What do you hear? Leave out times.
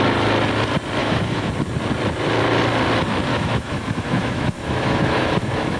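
A vehicle engine running steadily.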